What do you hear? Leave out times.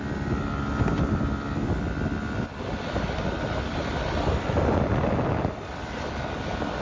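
Motorcycle engine running under way at road speed.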